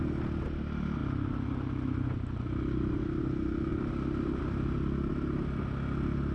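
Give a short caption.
A dual-sport motorcycle's engine running steadily under way, heard from on the bike itself. The engine note shifts a little now and then, over the clatter of riding on a gravel road.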